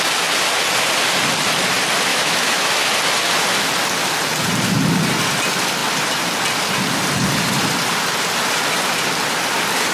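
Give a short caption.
Steady rain falling on forest foliage as an even hiss.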